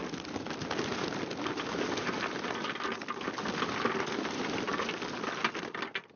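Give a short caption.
Charcoal briquettes pouring from a bag into a gravity-fed smoker's metal charcoal chute: a dense, continuous rattle of briquettes tumbling in.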